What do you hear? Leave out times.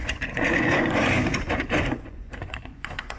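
Rapid plastic clicking and clattering as the moving parts of a one-piece 3D-printed toy toaster are worked by hand, with flaps and parts snapping open and shut.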